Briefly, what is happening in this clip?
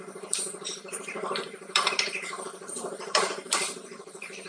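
Sharp metallic clicks from a YATO YT-0761 click-type torque wrench and its socket on wheel bolts, the wrench clicking off at its set torque and the socket knocking onto the bolt heads.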